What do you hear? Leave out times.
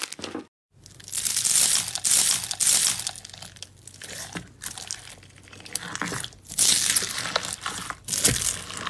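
Hands squeezing, pressing and kneading slime in bowls.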